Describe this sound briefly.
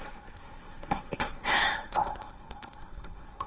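Fingers typing on a laptop keyboard: quick, irregular key clicks coming in flurries.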